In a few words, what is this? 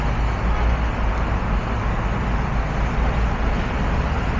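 car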